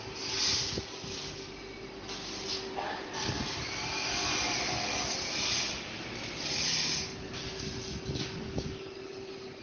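Workshop noise: a steady mechanical hum with low rumbling and scattered knocks and clatter.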